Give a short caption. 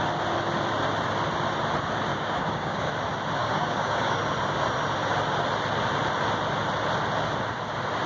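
Steady road traffic noise, with the engines of stopped vehicles running at idle.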